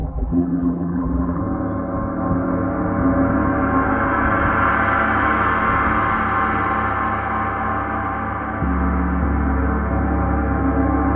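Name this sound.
gong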